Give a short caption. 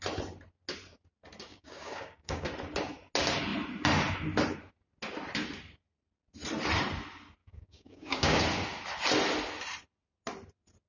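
A thin steel plate scraping and knocking on a steel workbench as spring earth clamps are fixed onto it: a string of separate clanks, knocks and scrapes with short pauses between.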